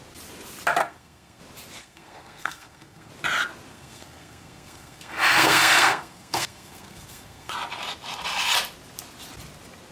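A spatula scooping aluminium body-filler putty from its tin and spreading it on a metal plate: scattered short scrapes and light taps, with one longer scrape about halfway through and a sharp click near the end.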